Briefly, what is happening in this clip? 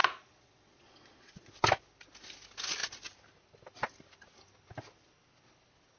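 Intermittent clicks, taps and rustles of hands at work: a plastic pie press being opened and shut and pastry pasties being set down on a metal baking tray, in scattered clusters with short quiet gaps.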